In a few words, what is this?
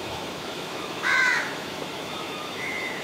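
crow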